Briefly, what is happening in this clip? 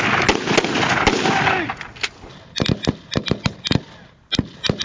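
Gunfire from a line of several shooters firing pistols and rifles at once.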